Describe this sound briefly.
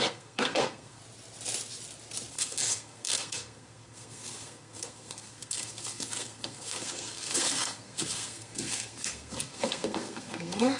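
Clear plastic stretch film rustling and crackling in irregular spurts as it is pulled off its roll and stretched by hand, with a few louder rustles.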